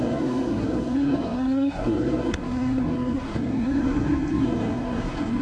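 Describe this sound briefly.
KTM Duke 200's single-cylinder engine under full-throttle acceleration, revving up and shifting up through the gears, each shift a short dip in pitch.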